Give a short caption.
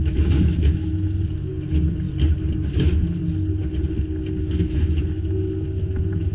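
Kubota U25-3 mini digger's diesel engine running steadily under load while its grading bucket scrapes and crunches through loose Type 1 crushed stone, spreading it level.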